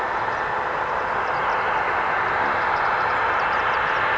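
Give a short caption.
Twin General Electric CF34 turbofans of a Bombardier Challenger 605 at taxi power.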